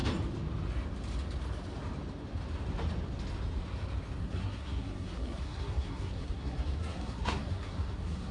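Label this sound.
freight train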